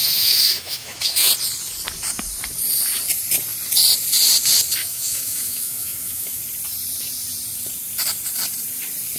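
Pop-up lawn sprinkler rotor heads spraying water: a steady hiss from the jets, with a few brief louder bursts.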